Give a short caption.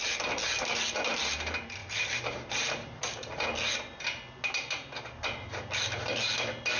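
Metal hand-tool work: a quick, irregular series of clicks and scrapes, typical of a socket ratchet tightening the clamp nuts on a tractor's muffler and tailpipe.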